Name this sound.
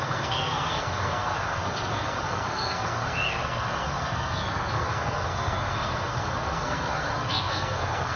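birds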